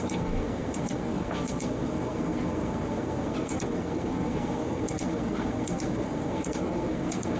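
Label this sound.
computer clicks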